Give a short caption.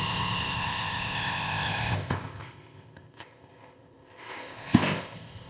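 Cordless drill driving screws to fix an electric baseboard heater's sheet-metal case to a wall stud, at a spot without one of the pre-made screw holes.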